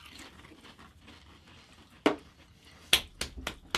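Pringles chips crunching as they are bitten and chewed: one sharp crunch about two seconds in, then a quick run of four or five near the end.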